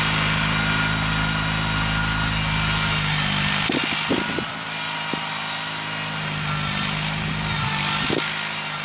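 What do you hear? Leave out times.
John Deere 316 garden tractor's twin-cylinder engine running steadily while it pulls a moldboard plow.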